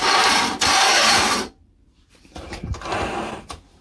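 Handling noise from small model parts: two bursts of scraping, rattling noise, the first about one and a half seconds long and louder than the second.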